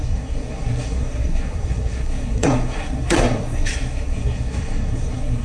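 Two sharp metallic clanks about half a second apart, the second louder, as an emptied tuna can is handled and set down on a stainless steel counter. A steady low hum lies underneath.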